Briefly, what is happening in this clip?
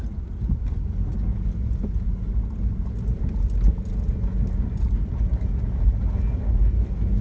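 Inside a Jeep's cab as it drives a snowy, muddy trail.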